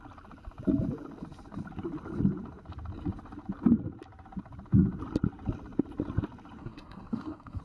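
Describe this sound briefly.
Muffled underwater sound through a camera's waterproof housing: irregular short knocks and bubbling over a steady faint hum.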